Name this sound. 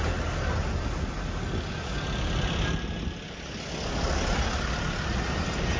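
engine rumble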